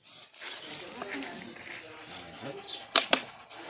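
People talking, with two sharp clicks a fraction of a second apart about three seconds in.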